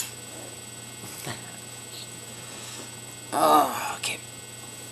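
Steady low electrical hum, with a short voiced sound from the person about three and a half seconds in and a few faint clicks.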